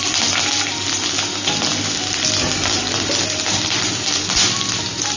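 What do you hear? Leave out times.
Slit green chillies, curry leaves and mustard seeds sizzling in hot coconut oil in a kadai: a steady hiss with frequent small crackles and pops.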